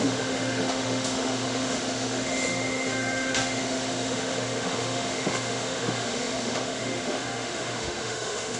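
Office multifunction photocopier humming steadily with a faint high whine, and a few light clicks and taps.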